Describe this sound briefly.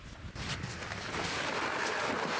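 Gas-powered ice auger running hard while drilling through pond ice about four inches thick.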